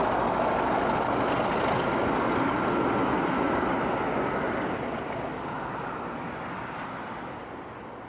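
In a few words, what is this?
train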